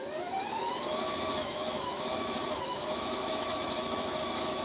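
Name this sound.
sewing machine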